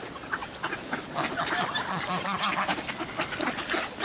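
A flock of mallard ducks quacking, with a dense burst of rapid overlapping calls from about a second and a half to three seconds in.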